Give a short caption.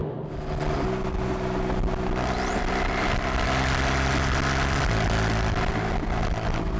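Porsche 911 (991.2) flat-six with its factory Porsche Sports Exhaust, driving under way with a steady engine note that shifts in pitch a few times, over wind and road noise.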